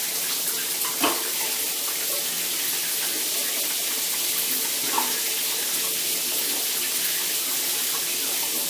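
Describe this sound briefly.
Water running steadily into a bathtub, an even hiss, with a few faint clicks.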